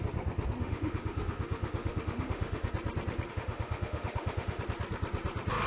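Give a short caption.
Motorcycle engine running at low revs, ticking over with an even, rapid beat.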